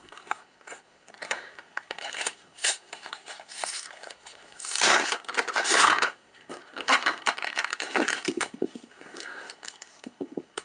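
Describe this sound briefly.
Toy box packaging being cut and torn open: scissors at the edge of the box.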